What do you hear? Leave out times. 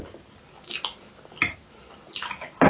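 Close-miked chewing and mouth sounds of a person eating, in uneven bursts.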